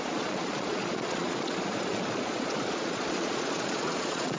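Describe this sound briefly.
Shallow mountain stream rushing and splashing over rocks and pebbles: a steady, even rush of running water.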